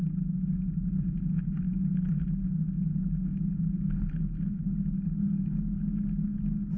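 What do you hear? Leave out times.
Steady wind rumble and tyre noise on a bike-mounted camera as a mountain bike rolls along an asphalt lane.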